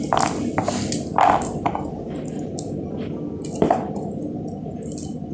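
Pomegranate rind being broken and pried apart by hand: a few sharp cracks and clicks, the loudest about one and a half seconds in and another near four seconds. Under it the steady hum of a kitchen exhaust fan.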